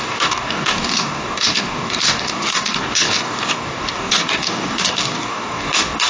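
Small screwdriver turning a stubborn screw in a plastic laptop-tablet case, giving sharp, irregular clicks a few times a second that come thicker near the end.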